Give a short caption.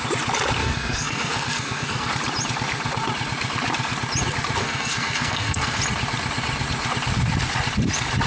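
A small engine running steadily in the background, with a fast, even pulse. Over it come occasional splashes and squelches of feet and hands in shallow muddy water.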